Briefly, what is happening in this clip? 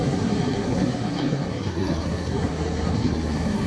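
A 1999 NovaBus RTS transit bus's Cummins ISC diesel engine idling steadily, heard from on board.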